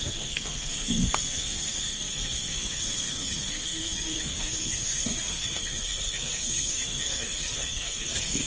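Steady chorus of forest insects, a continuous high-pitched buzz in several pitches, with a faint knock about a second in.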